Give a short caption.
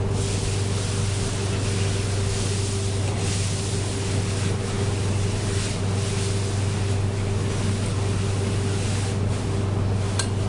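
A steady machine hum: a constant low drone with a thin unchanging tone above it and a rushing hiss over the top, holding level throughout.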